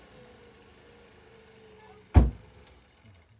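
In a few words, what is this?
car snow clearing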